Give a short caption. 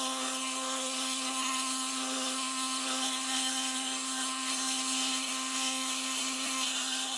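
Shapeoko CNC router spindle running at steady speed, a constant whine with the hiss of a small end mill cutting a dark wood headstock plate.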